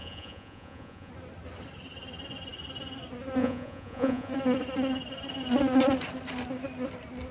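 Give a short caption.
Insects.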